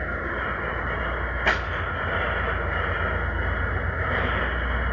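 Steady low hum and hiss of background room noise, with one sharp click about one and a half seconds in as a screwdriver works at the plastic ink-damper holder on an opened inkjet printer's print-head carriage.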